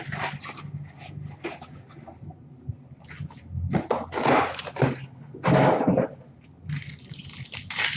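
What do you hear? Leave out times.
A cardboard hockey-card blaster box being torn open and its packs handled: irregular tearing and rustling of cardboard and wrappers.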